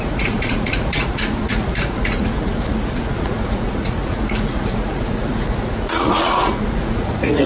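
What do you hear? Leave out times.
Kitchen handling noises.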